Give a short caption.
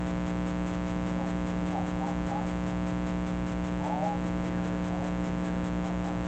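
Steady electrical hum with many overtones, unchanging throughout.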